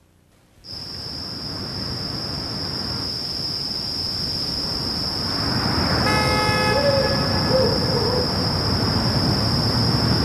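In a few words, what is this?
ambience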